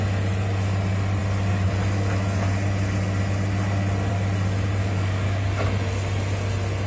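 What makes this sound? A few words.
excavator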